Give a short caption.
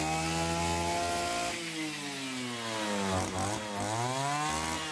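Kioritz RMB343D brush cutter's 34 cc two-stroke engine running.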